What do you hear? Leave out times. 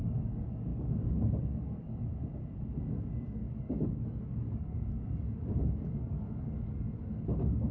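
Inside the passenger car of an N700-series Shinkansen running at speed: a steady low rumble of wheels and running gear.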